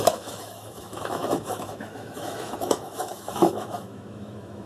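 Cardboard box being opened and handled: rustling and scraping of cardboard with a few sharp taps and clicks, strongest in the first second and again around three to four seconds in.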